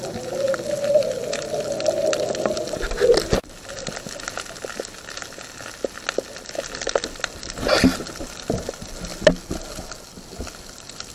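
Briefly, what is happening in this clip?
Underwater sound on a reef: a steady crackle of fine clicks, with two spells of bubbly gurgling and a few sharp knocks.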